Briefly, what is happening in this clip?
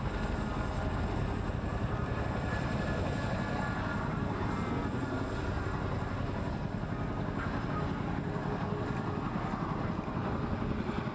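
Boeing CH-47JA Chinook tandem-rotor helicopter flying past close by: fast, even blade chop from its two three-bladed rotors, with steady tones from its twin turboshaft engines and drive train over it.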